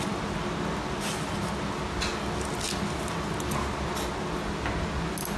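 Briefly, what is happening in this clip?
Steady equipment hum in an operating room, with a handful of short, sharp clicks of metal surgical instruments scattered through it.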